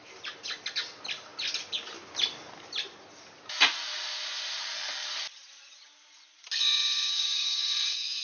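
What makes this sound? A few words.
bandsaw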